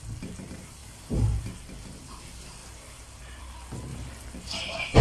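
Sugar syrup bubbling in an aluminium pot as it is stirred with a silicone spatula, with some sugar not yet dissolved. A few dull bumps break in, loudest about half a second in and near the end.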